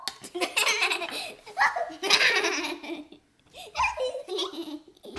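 Children laughing and giggling in loud bursts through the first three seconds, then a shorter burst of giggling about four seconds in.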